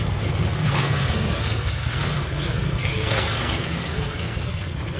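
Steady rumbling, hissing background noise with no clear single source, swelling and fading every second or two.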